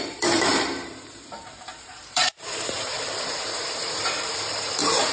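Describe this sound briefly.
Onions and whole spices frying in oil in a steel kadai, stirred with a metal spatula that scrapes and clinks against the pan.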